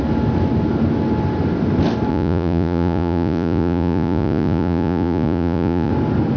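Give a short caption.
Boeing 787 jet engines at takeoff thrust heard from inside the cabin, a loud steady roar mixed with the rumble of the wheels rolling down the runway.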